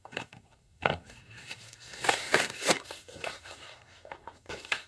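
Hot Wheels blister-card package being handled: crinkling of the plastic bubble and cardboard, with scattered light clicks, starting about a second in.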